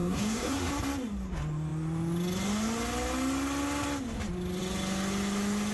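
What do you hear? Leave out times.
Honda VTEC four-cylinder engine at full throttle, heard from inside the car.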